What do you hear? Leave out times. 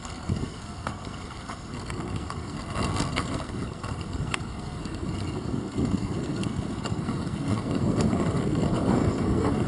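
Wind buffeting the microphone of a handlebar-mounted GoPro on a moving bicycle, with rumble from the tyres and bike on the asphalt path.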